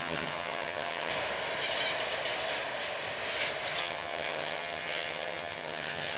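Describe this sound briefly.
Loaded freight train rolling past.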